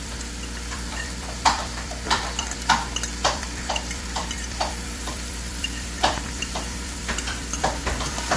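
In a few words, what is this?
frying onions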